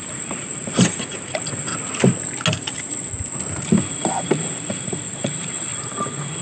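A few faint knocks and clicks of gear being handled in a small wooden boat, the sharpest about two and a half seconds in, over a steady thin high whine.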